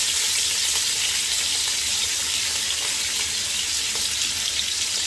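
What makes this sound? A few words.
frying onions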